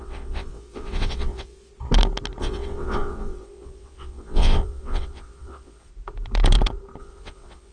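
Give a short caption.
Bicycle rolling along a gravel track.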